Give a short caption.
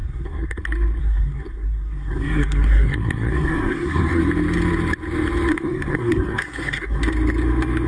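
Can-Am Commander side-by-side's V-twin engine running as it drives along a snowy trail, its pitch rising and falling with the throttle over a steady low rumble, with a few brief knocks along the way.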